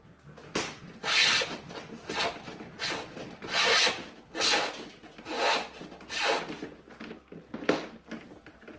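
Repeated scraping rub strokes, about one a second, from hands working the plastic fish-finder mounting bracket and the cables routed through it.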